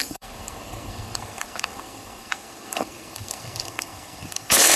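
A single loud shotgun blast near the end, after a stretch of quiet field with faint scattered ticks and rustles.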